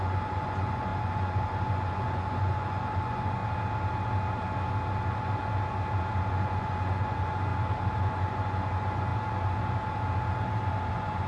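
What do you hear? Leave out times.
Electric blower fans of a rework bench running steadily: an even rush of air with a constant high whine and a low hum underneath.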